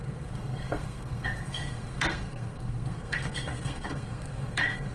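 Two wooden spatulas stirring and tossing noodles in a large aluminium pot, the wood knocking and scraping against the metal several times, loudest about two and four and a half seconds in. A low steady hum lies underneath.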